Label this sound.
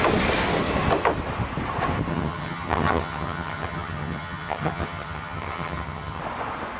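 diesel train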